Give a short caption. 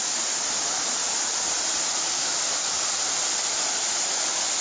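Waterfall pouring through an opening in a rock cave into a plunge pool.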